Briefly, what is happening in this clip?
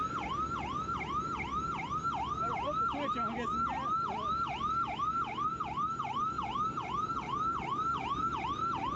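Old Ford fire truck's siren sounding a fast yelp.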